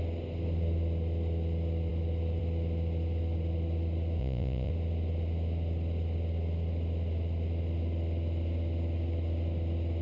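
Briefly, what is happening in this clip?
Cessna 152's four-cylinder Lycoming O-235 engine and propeller running steadily in flight, a loud even drone heard inside the cabin.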